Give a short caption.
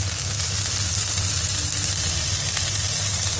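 Marinated paneer cubes sizzling steadily in a thin film of oil on a flat pan over a medium flame, searing until golden brown like paneer tikka.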